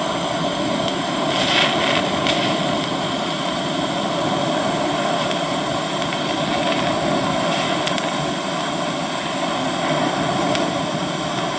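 TIG welding arc from a Yeswelder 200P inverter welder running at 80 amps on 1/8-inch mild steel. It gives a steady hiss and buzz, with a few brief crackles, the first about one and a half seconds in.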